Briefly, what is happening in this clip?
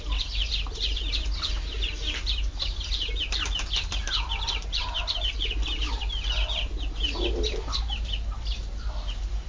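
Chickens clucking.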